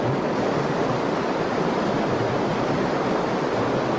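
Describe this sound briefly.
Mountain stream rushing, a loud, steady, even sound of flowing water.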